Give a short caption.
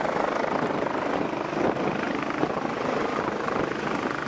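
Medical helicopter's turbine and rotor running close by as it lifts off and hovers, a loud, steady rushing din.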